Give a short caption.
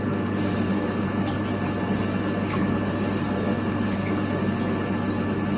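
Steady low hum of a reef aquarium's pumps with the rush and trickle of circulating water, unchanging throughout.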